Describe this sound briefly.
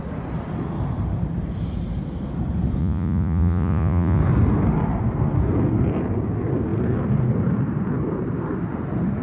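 Eurofighter Typhoon jet fighter's twin turbofan engines during a display flight.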